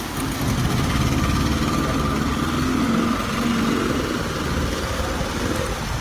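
A speedboat's twin outboard motors running as the boat pulls away at low speed, with the propeller wash churning the water. The sound eases off a little toward the end.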